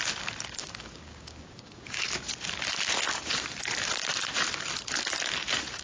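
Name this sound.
slime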